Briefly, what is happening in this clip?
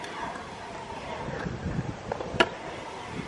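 Stunt scooter wheels rolling on a concrete bowl.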